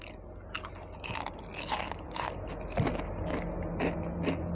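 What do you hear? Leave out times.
A person biting and chewing crispy snacks: a long run of short, sharp crunches, one after another, with softer chewing between them.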